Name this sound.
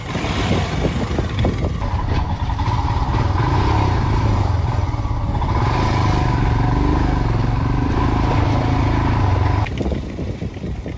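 motorcycle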